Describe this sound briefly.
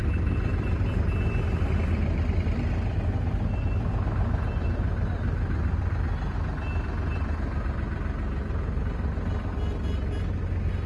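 Diesel tractor engine idling, a steady low rumble.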